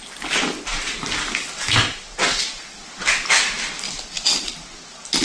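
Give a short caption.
Fillet knife slicing through a northern pike's slimy flesh along the Y bones.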